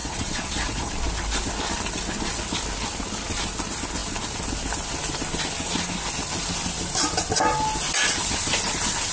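Wooden spatula stirring flour into a wet mixture in a nonstick pan, with soft scraping. About seven seconds in comes a quick cluster of sharp knocks against the pan, a couple with a short metallic ring, the loudest a second later.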